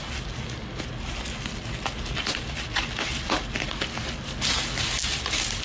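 Scissors cutting into a bubble-wrap package. About two seconds in come a handful of sharp snips and plastic clicks, and near the end the plastic crinkles and rustles as it is handled.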